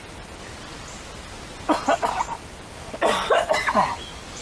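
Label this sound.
cough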